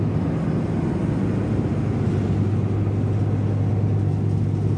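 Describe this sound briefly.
A Transjakarta city bus driving, heard from inside the passenger cabin: a steady low engine drone over road rumble, with the engine note changing a few times.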